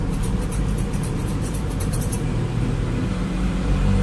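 Grooming scissors snipping a dog's facial fur in a quick run of small crisp cuts, about five a second, that stops about two and a half seconds in. A steady low hum lies underneath.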